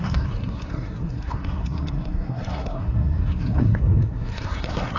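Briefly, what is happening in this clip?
Shallow seawater lapping and splashing close to the microphone in irregular small splashes over a low, steady rumble.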